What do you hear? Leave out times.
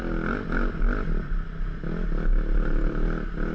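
Yamaha YZ250F dirt bike's single-cylinder four-stroke engine running hard under the rider, revs rising and falling through the gears.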